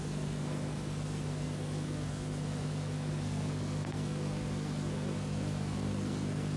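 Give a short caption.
Steady hiss with a low electrical hum and no other sound: the blank soundtrack of an old silent film transferred to video.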